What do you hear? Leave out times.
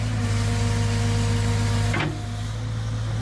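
Diesel powertrain of a 1979 JCB 3C backhoe loader running steadily.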